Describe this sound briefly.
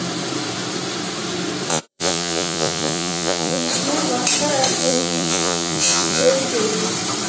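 Slotted steel spatula stirring and scraping an onion-tomato masala gravy in an iron kadai, with light clicks of metal on the pan and the gravy sizzling in its oil, over a steady low hum.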